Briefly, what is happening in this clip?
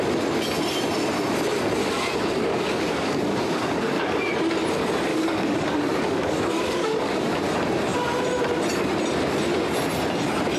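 Steel ore hopper cars of a freight train rolling past at close range: a loud, steady rumble of steel wheels on rail, with scattered clicks.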